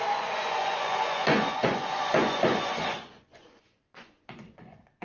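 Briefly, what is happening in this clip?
Parkside PBSA 12 D3 12 V cordless drill driving a large screw into a wooden beam. The motor runs steadily, its pitch sinking slowly under the rising load.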